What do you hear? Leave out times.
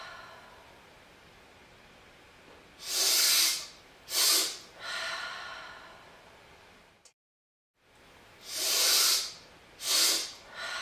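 A person doing physiological sighs (cyclic sighing).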